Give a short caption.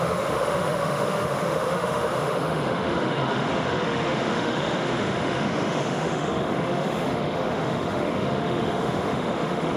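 Boeing B-52 jet engines starting and running.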